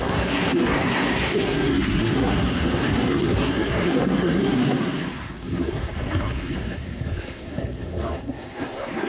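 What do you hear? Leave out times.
Wind buffeting the microphone and snowboard edges scraping over snow during a fast ride down a slope.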